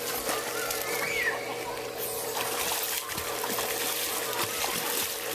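Water splashing as a child swims, arms and legs churning the surface in quick, uneven splashes.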